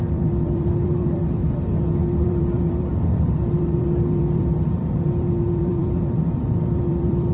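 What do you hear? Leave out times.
Steady cabin drone of an Airbus A320-214 with its CFM56-5B engines running, heard from inside the passenger cabin.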